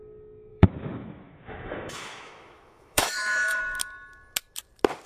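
Taurus 856 Defender .38 Special revolver firing: a loud sharp shot about half a second in, then a second shot about two and a half seconds in followed by a metallic clang that rings on for over a second. A few light clicks come near the end.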